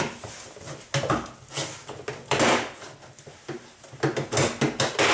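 The plastic driver's door trim panel of a 2005 Chrysler Town & Country being pried and pulled loose from the door: irregular scrapes, creaks and sharp snaps as its plastic snap pins let go.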